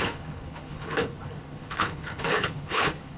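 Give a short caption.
Milwaukee M12 quarter-inch cordless drain snake: scattered knocks and clatters as it is handled and its cable fed into the laundry sink drain.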